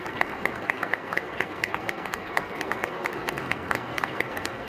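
Audience applauding after a chorus number. One nearby person's claps stand out at about four or five a second over the crowd's.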